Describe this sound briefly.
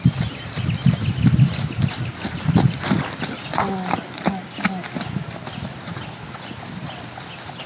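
Horse's hooves pounding on dry dirt as the horse moves quickly around the pen on a lead rope.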